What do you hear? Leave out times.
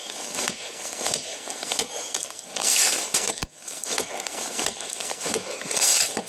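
Cold Steel Norse Hawk tomahawk chopping into a dead tree trunk.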